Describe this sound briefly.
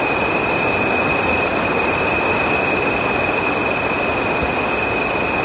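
Night ambience: an unbroken, steady, high insect trill like a cricket's over a soft hiss.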